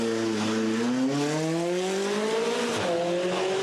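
McLaren 570S race car's twin-turbo V8 accelerating hard off the start line, the revs climbing for about two seconds, with an upshift about three seconds in, after which they climb again.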